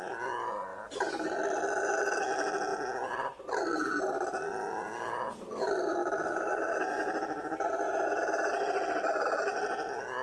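Brown howler monkey giving its loud territorial roar: long raspy calls broken by three short pauses, after which the sound swells back up.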